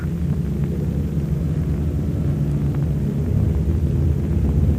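Steady low drone of a B-50 bomber's four radial piston engines overhead on its bombing run, growing slightly louder.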